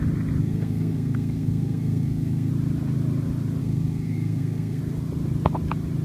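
Steady low engine hum of a distant motorboat on the river, with two or three sharp clicks close together near the end.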